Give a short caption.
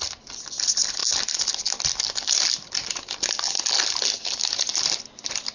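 Foil wrapper of a Topps Strata trading-card pack crinkling and tearing as it is opened by hand and the cards are slid out.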